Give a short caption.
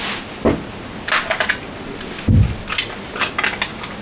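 Scattered light plastic clicks and taps from handling a small USB hub with a flash drive just plugged in.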